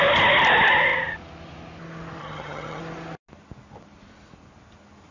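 Car tyres screeching under hard braking, loud for about a second and a half and then cutting off, leaving faint background.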